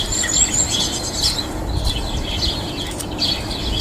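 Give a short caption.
Many small birds chirping busily and faintly in the background, with a few quick rising calls. Soft low bumps come from paper being handled and folded on a table.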